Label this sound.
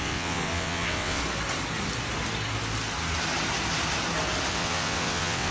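running water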